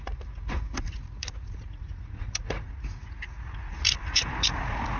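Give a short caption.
Socket ratchet clicking as an alternator mounting bolt is undone, with some scraping of the tool on the bolt.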